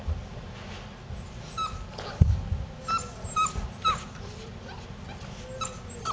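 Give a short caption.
Six-week-old puppies yipping and whining while they play-fight.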